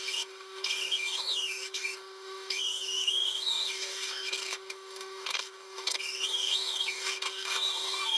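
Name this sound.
die grinder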